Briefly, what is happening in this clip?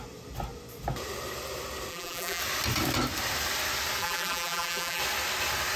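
Green bean curry cooking in a pan: scattered knocks and scrapes of a utensil against the pan.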